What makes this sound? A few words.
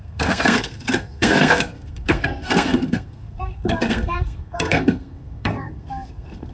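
shovel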